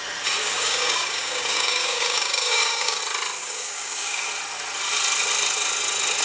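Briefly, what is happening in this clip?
Wood lathe running while a skew chisel shaves a spinning wooden pen blank.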